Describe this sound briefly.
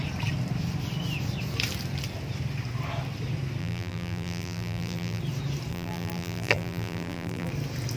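Water dripping and trickling as a billhook blade is wetted and handled over a wooden chopping block.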